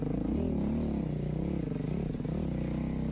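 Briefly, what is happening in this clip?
Dirt bike engine running while being ridden over rough trail, its revs rising and falling constantly as the throttle is worked.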